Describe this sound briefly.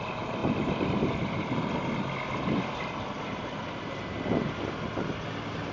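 Peterbilt 379 log truck's diesel engine running at low speed as the loaded rig moves past, with faint whining tones that rise and fall.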